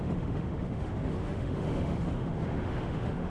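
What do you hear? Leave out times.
Steady wind rushing over the microphone of a camera carried on a moving Honda ADV160 scooter, with the scooter's single-cylinder engine running underneath.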